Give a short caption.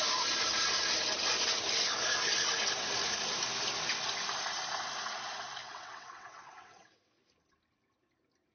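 Wall-hung toilet flushing.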